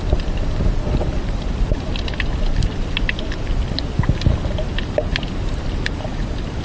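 Underwater sound picked up by a submerged camera: a low rumble of water movement with faint scattered clicks and crackles, and one sharper click about four and a half seconds in.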